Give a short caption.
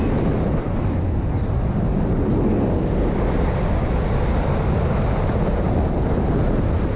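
Steady wind rushing over a skydiver's action-camera microphone during the descent.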